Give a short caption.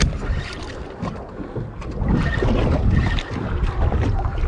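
Wind buffeting the microphone and water against a small open fishing boat, with scattered knocks and clicks.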